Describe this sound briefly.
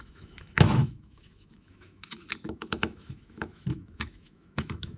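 Irregular clicks and taps of a hand screwdriver driving screws into a plastic tool housing.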